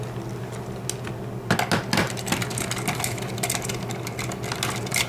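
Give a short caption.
Irregular small clicks, taps and light rattles of a screwdriver turning out screws and handling the plastic bottom case of a laptop.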